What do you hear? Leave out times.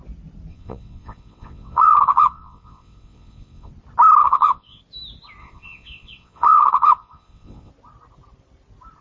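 Zebra dove (local perkutut) cooing.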